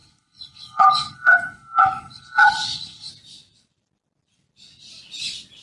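Four telephone keypad (DTMF) tones, each a short dual-pitch beep, about half a second apart: a conference PIN being keyed in. A faint brief hiss follows near the end.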